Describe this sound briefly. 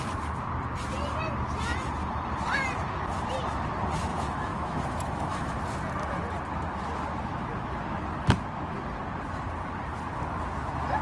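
Dogs barking and yipping in play.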